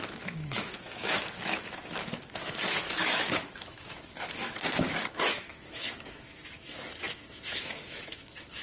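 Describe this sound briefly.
Brown paper wrapping and packing tape crinkling and tearing as a cardboard parcel is unwrapped and opened.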